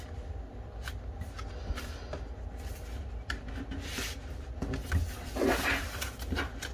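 Paper handling: a sheet of paper sliding and rustling as it is laid on a card file folder and smoothed flat by hand, with a few light taps and crinkles, the loudest about five and a half seconds in.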